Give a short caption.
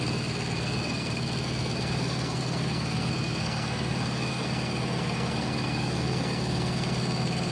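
Industrial carpet-washing machine.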